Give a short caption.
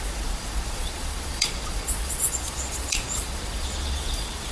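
Cheap shears snipping through the thin steel wires of a disposable-grill mesh.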